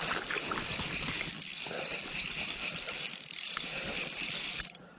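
Shimano Sephia 3000S spinning reel ratcheting and whirring with a fish on the line as a hooked chub is played. The sound is a fast run of fine ticks that cuts off about five seconds in.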